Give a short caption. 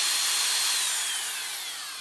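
Corded electric drill running at speed with a steady high whine, its 2 mm bit drilling a pilot hole into a Victorian vulcanite bottle stopper.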